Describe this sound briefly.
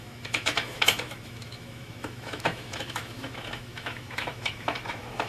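A screwdriver driving screws into a CD changer's plastic chassis, with irregular small clicks and taps of the driver, screws and plastic parts being handled, some in quick clusters.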